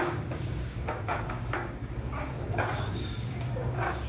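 A child's plastic three-wheeled kick scooter knocking and rattling on a tile floor as it is handled and pushed: a string of short uneven clatters, over a steady low hum.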